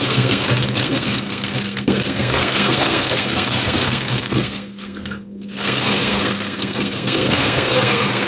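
Plastic crinkling and rustling in continuous handling, briefly pausing about four and a half seconds in, over a low steady hum.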